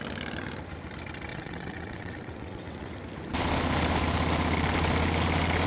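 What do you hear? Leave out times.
Motorcycle riding noise.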